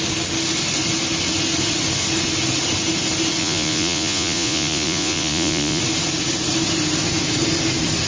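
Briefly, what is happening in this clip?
Atta chakki grain mill (pulverizer type) running steadily while cracking maize, a loud, even machine noise with a steady hum.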